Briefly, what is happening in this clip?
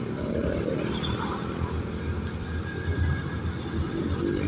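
Motorcycle riding in slow traffic: its engine runs steadily under road noise.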